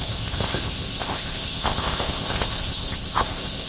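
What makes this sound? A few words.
insect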